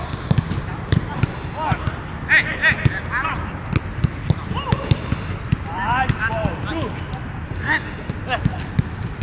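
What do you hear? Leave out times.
Footballs being kicked on a grass pitch.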